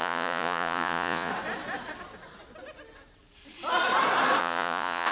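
Studio audience laughing. The laughter swells, dies away about two and a half seconds in, then breaks out again in a fresh burst about three and a half seconds in.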